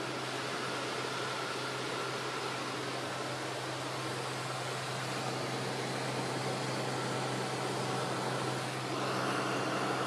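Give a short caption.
Cabin noise of a Cessna 207 in flight: the steady drone of its piston engine and propeller under a broad hiss of rushing air.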